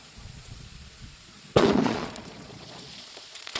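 A 25-gram block of sodium metal exploding on contact with puddle water about one and a half seconds in: one sharp bang that dies away over about half a second. Several small sharp pops and crackles follow over the next two seconds.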